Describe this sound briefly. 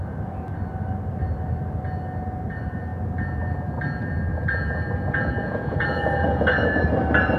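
Metrolink commuter train passing at speed: thin steady high tones over a growing rumble as it approaches.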